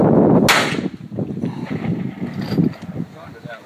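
A single gunshot a little under a second in, followed by a rumbling echo that dies away over about two seconds.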